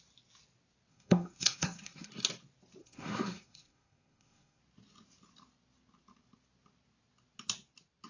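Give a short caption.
Scattered small clicks, taps and scrapes of a screwdriver and gloved fingers working plastic and metal parts of the switch assembly inside an opened Bosch GWS 7-125 angle grinder's housing. The sounds come at irregular moments.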